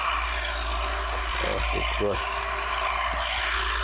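Steady drone of a distant engine that holds its pitch, with one short spoken word a little after halfway.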